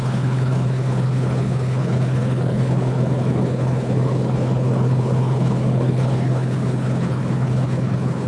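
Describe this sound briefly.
Cessna 206's single piston engine and propeller droning steadily, heard from inside the cabin.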